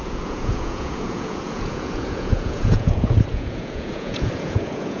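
Shallow river water rushing steadily over rocks in rapids, with a few low bumps of wind or handling on the microphone around the middle.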